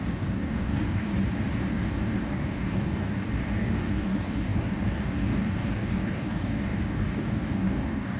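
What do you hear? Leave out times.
Inside the cabin of a Boeing 777-300ER taxiing: a steady low rumble of its GE90-115B engines and the rolling airframe.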